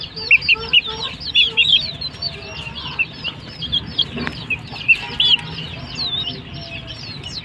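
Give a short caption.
A flock of young chickens peeping continuously.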